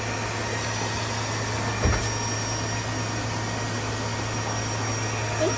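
Battery-powered bazooka bubble gun's electric fan motor whirring steadily as it blows out a stream of bubbles, with a single brief knock about one and a half seconds in.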